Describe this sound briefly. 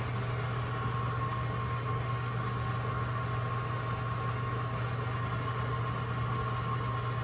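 Steady hum of an oven's fan running.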